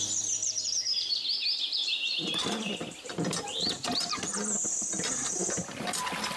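Birds chirping, with a high descending trill at first. From about two and a half seconds in, irregular clicks and squeaks come from the little lever of a miniature hand pump being worked.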